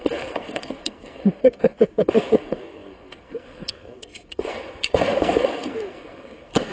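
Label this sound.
revolver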